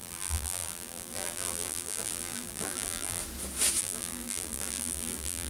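Clothing rustling and crackling as lace and nylon lingerie is pulled and adjusted by hand, in a string of short irregular crackles with a few soft low bumps.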